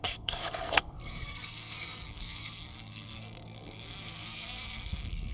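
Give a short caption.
Fly reel's click-and-pawl drag ratcheting steadily while a trout is played on the line, its clicking speeding up and slowing down.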